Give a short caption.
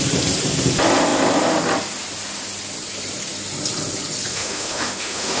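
Water jet from a hose nozzle spraying hard into a split air conditioner's indoor coil and fan.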